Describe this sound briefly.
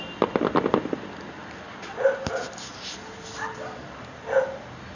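Aerial fireworks with gold crackling stars, heard from a distance.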